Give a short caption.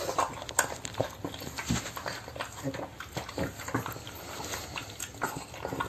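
Pug eating wet canned food from a ceramic bowl: a fast, irregular run of wet chewing, smacking and lapping, with piglet-like grunting.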